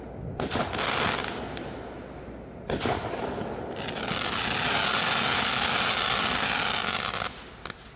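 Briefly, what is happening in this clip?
Fireworks going off.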